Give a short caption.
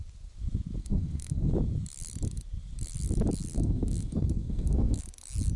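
Shimano Ultegra 2500 spinning reel cranked on a bent ultralight rod.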